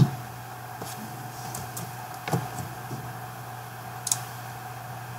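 A few faint, separate computer mouse clicks over a steady low hum.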